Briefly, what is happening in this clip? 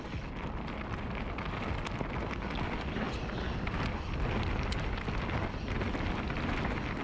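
Yeti SB6 mountain bike riding fast down a rough, stony dirt trail, heard from a helmet-mounted camera: a steady rush of wind over the microphone and tyre noise on loose gravel, with many small rattles and knocks as the bike goes over bumps.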